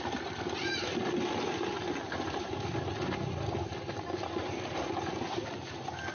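Crabs clattering against a plastic bucket as they are dropped in and handled: scattered clicks and knocks, the loudest about a second in.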